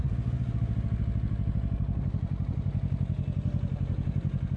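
Motorcycle engine running, a loud, low, rapid and even pulsing.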